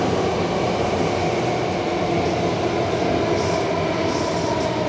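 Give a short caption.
Inside a moving SBS Transit C751C metro car: a steady rumble of wheels on rail and running noise with a faint motor whine.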